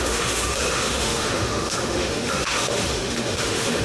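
Fish pieces in masala gravy sizzling in a steel pan while being stirred with a ladle, the ladle clicking against the pan a few times.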